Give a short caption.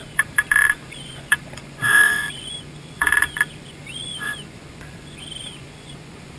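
Young Siberian cranes calling.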